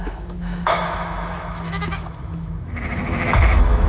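A lamb bleating briefly, over a steady low drone. There is a sharp knock about a second in and a louder one near the end.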